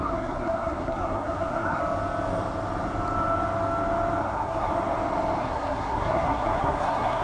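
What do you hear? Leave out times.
Transperth A-series electric multiple unit heard from inside the carriage: the traction motors give a rising whine as the train picks up speed, over the steady running noise of wheels on the rails.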